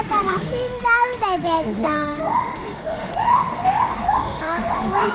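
Children's voices chattering and calling out, several high voices overlapping at once.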